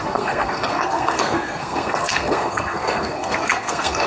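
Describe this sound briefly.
Close-up eating sounds from a person chewing a mouthful of rice and chicken with the mouth working wetly.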